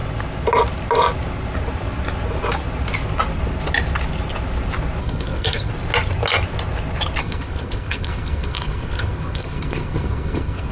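Close-miked eating: chewing with soft wet mouth clicks and smacks, with a few louder ones about half a second in and again around six seconds in.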